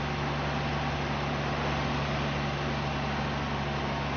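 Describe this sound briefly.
Triumph Rocket 3 motorcycle's three-cylinder engine running steadily under way, heard from the rider's seat with wind rush.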